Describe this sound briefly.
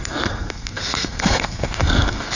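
Wood campfire of split logs burning, crackling with irregular sharp pops, mixed with some soft crunching and rustling in snow.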